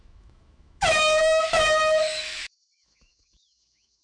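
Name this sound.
air horn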